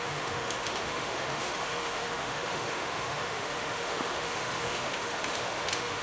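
Steady hiss with a faint low hum, broken by a few light clicks and rustles of plastic basket-weaving wire strands being pulled tight into knots, the sharpest about five and a half seconds in.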